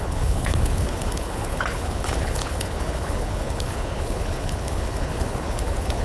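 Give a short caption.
Pine-forest ambience: a steady rush of wind through the trees, with scattered small clicks.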